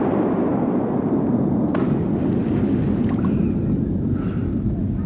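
Steady sloshing of shallow flood water, as from wading through flooded timber, with a faint click about two seconds in.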